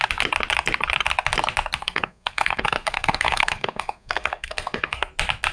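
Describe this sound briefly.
Fast, continuous typing on a Thunderobot K104 mechanical keyboard with Feker Matcha switches, modded with lower case foam, two layers of tape mod and tuned, lubed stabilizers.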